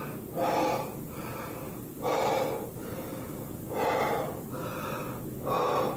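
A man breathing hard, out of breath after many push-ups: four heavy breaths, about one every second and three-quarters.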